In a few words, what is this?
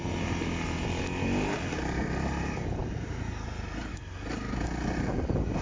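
motorcycle engine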